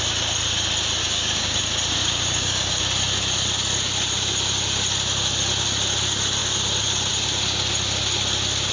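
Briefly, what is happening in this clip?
Fiat 480 tractor's three-cylinder diesel engine running steadily under load while its front-mounted reaper cuts a standing fodder crop, with a steady high-pitched buzz from the cutter bar over the low engine hum.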